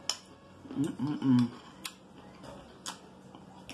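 Metal fork clicking against a ceramic salad bowl four times as salad is eaten. A short voice sound from the eater, with her mouth full, comes about a second in and is the loudest thing heard.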